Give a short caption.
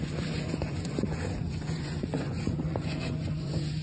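Cloth rubbing over a window sill under a gloved hand, with scattered light knocks over a steady low hum.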